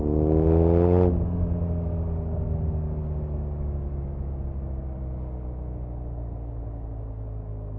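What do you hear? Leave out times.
BMW R nineT's air/oil-cooled boxer twin under way.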